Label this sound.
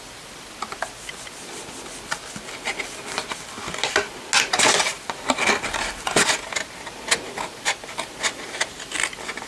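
scissors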